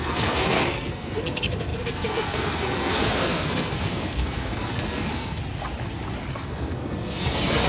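Small sea waves washing up and running back over the sand, with a steady rush and two louder surges, about half a second in and near the end. Wind rumbles on the microphone throughout.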